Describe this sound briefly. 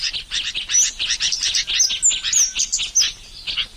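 Small songbirds chirping and twittering without pause: a dense run of sharp high ticks and chirps.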